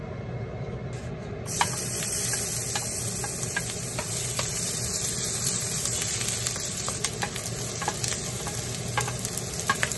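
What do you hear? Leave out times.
Chopped white leek and aromatics sizzling in hot oil in a seasoned frying pan, stirred with a wooden spatula that clicks and scrapes against the pan.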